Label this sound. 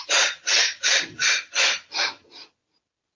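breathing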